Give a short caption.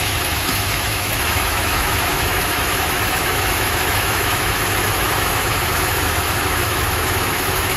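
Chicken and leek sizzling and bubbling in soy sauce in a frying pan: a steady, even hiss.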